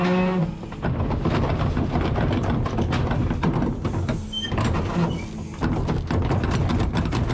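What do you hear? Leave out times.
Garbage truck rear-loader hopper being filled: trash and a metal chair dumped from a wheeled cart clatter and bang onto the steel hopper floor over the truck's running engine.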